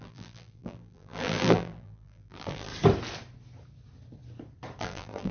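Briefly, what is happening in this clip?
A hard plastic drill carrying case being handled and slid out: a run of scrapes and knocks.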